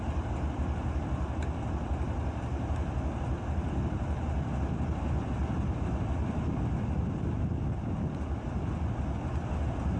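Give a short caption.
KiwiRail DX-class diesel-electric locomotive's 12-cylinder GE diesel engine running steadily at low power: a deep, even rumble that holds the same level throughout.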